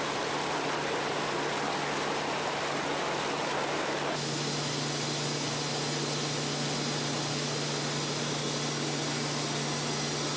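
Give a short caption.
Steady noise of running pump and aeration machinery with a low hum that shifts in pitch a few times.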